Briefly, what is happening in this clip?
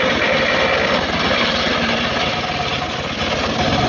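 Homemade circular saw bench running, its blade cutting lengthwise through a mahogany log, the sound rising and falling as the log is fed through.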